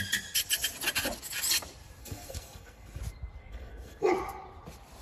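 Nudura ICF foam blocks rubbing against each other as a block is pressed down onto the interlocking teeth of the course below: a quick run of sharp scraping strokes in the first two seconds. A brief, louder pitched sound follows about four seconds in.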